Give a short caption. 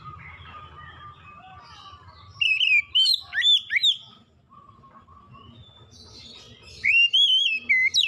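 Oriental magpie-robin (kacer) singing.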